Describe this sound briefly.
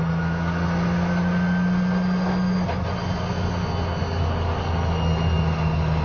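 Porsche 911 GT3 race car's flat-six engine heard from inside the cabin, its pitch rising and falling with throttle and gear changes. A steady hiss of water from the rain-soaked track runs underneath.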